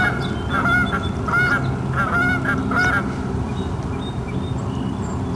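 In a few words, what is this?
goose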